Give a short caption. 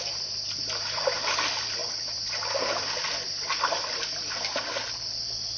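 Water trickling steadily.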